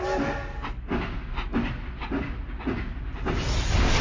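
Toy steam locomotive train sound: a short whistle-like tone, then a steady chuffing clatter of about four beats a second. About three and a half seconds in it gives way to a loud rush of noise, loudest near the end, as the train derails and ploughs into sand.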